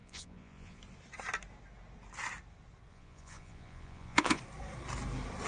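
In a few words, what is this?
vehicle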